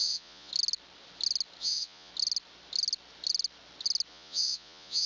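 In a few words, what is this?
insect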